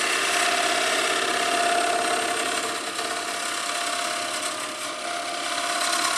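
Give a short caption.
A bowl gouge cuts inside a spinning green maple bowl on a STRATOS XL wood lathe, giving a steady hiss of shavings being peeled off over the hum of the running lathe.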